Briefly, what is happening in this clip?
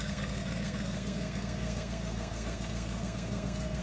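The 1956 Ford F100 pickup's engine idling steadily, a low, even rumble.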